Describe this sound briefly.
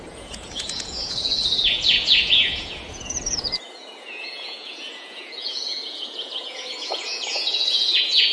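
Young songbirds begging for food.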